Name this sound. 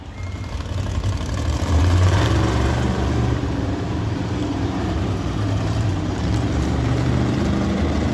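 monster truck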